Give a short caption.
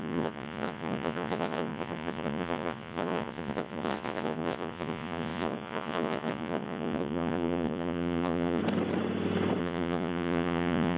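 Kawasaki Vulcan 800's V-twin running at steady cruising speed through Vance & Hines Straight Shots exhaust with the baffle plugs removed, with wind rushing over the microphone.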